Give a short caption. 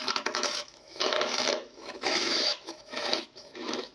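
Ice being bitten and chewed, with many sharp crunches in quick succession.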